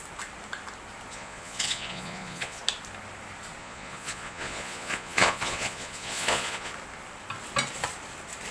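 Eggs being cracked and handled over a bowl: scattered light taps and clicks of shell and dishware, the loudest a little over halfway through.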